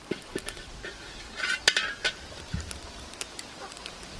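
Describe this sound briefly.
A large steel wok set down on a brick fire stove, with a metal spatula clinking and scraping against the empty wok.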